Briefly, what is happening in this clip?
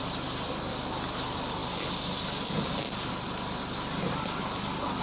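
Savanna ambience of insects chirring, a steady high hiss.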